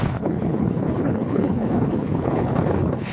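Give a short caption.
Tractor diesel engine running while driving along the road, loud and steady, with wind buffeting the microphone.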